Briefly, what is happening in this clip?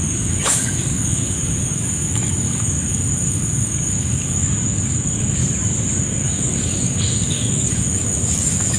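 Lakeside ambience: insects keep up a steady high-pitched buzzing under a low steady background noise.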